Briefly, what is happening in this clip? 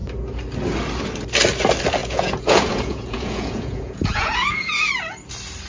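Rummaging in a cabinet drawer: a few sharp knocks and rattles of items as a can is taken out.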